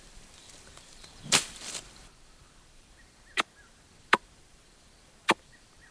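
A short swish, then three sharp clicks about a second apart, and near the end a short human vocal sound falling in pitch, like a grunt or sigh.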